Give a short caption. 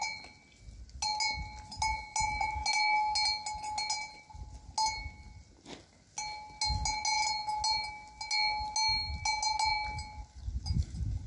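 Bells worn by grazing sheep and goats clanking irregularly as the animals move their heads.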